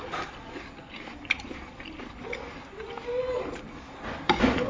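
People chewing mouthfuls of fresh fruit salad at close range, with soft wet chewing and a few small clicks scattered through.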